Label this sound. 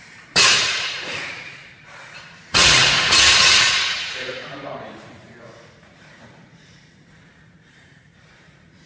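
barbell drop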